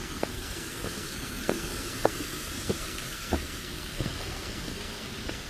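Footsteps at a walking pace, a short knock about every two-thirds of a second, over a steady outdoor hiss.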